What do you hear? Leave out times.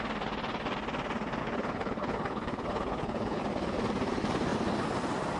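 Model train running past on layout track.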